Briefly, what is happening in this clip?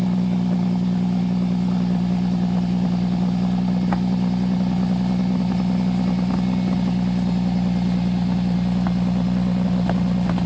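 Mercedes-Benz W203 C-Class exhaust idling loud and steady close to the tailpipe.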